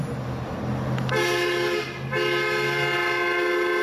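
Red Hummer H2 sounding a loud multi-tone horn in two blasts, a short one about a second in and a longer held one from about two and a half seconds, over its engine running low underneath.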